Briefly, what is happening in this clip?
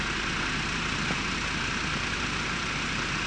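Steady low rumble of distant city traffic, with no clear single event.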